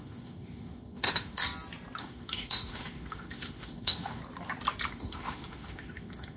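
Hands mixing pork belly in soy sauce marinade in a stainless steel bowl: wet squishing of the meat, with a scatter of sharp clinks and knocks against the metal bowl, the loudest about one and a half seconds in.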